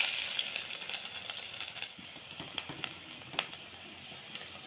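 Chopped garlic dropped into hot coconut oil, sizzling loudly at once and then settling to a quieter, steady sizzle with scattered pops.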